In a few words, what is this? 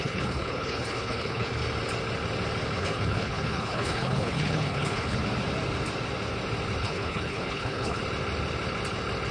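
truck engine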